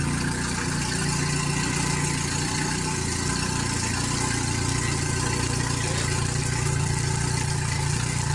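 Yamaha 70 hp fuel-injected four-stroke outboard idling steadily in neutral. It is running out of the water, with its exhaust coming straight out through the propeller, which makes it noisier than it would be in the water.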